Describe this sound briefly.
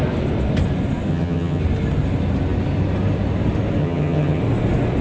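Road vehicle being driven at a steady speed: a continuous low engine drone with tyre and road rumble.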